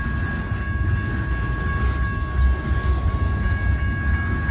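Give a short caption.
Freight cars of covered hoppers and lumber-loaded flatcars rolling past at a grade crossing, a steady low rumble of wheels on rail. Over it, the crossing's warning bell rings on in a steady two-pitched tone.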